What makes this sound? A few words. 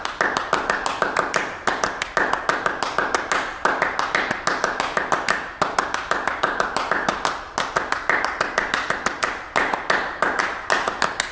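clicking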